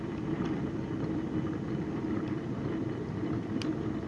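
A steady low hum with a few faint, scattered crackles from the wood fire burning in a popcorn-tin stove under a steaming coffee pot.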